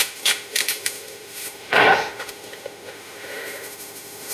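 Hand salt grinder grinding pink Himalayan salt in a rapid run of crunchy clicks, followed about one and a half seconds in by a single sharp knock. Near the end comes a faint soft shaking of a spice shaker.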